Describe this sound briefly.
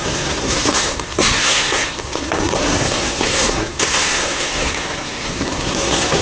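Hands pressing, rubbing and squeezing loose baking soda mixed with glitter: continuous soft crunching studded with sharp crackles.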